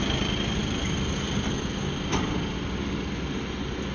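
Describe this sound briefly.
Kobelco long-reach excavator's diesel engine running under hydraulic load as the boom swings and the bucket digs into riverbank soil.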